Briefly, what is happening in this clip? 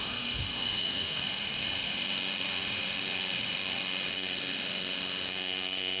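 Electric tattoo machine buzzing steadily as its needle works black line work into the skin of a chest.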